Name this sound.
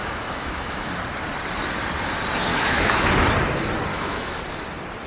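sea waves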